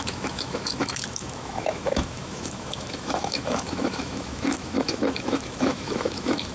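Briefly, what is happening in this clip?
A person chewing a mouthful of wet chalk: a dense, uneven run of small gritty crunches throughout.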